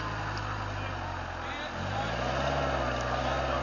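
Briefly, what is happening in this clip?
Off-road 4x4 engines working in deep mud: one engine revs hard.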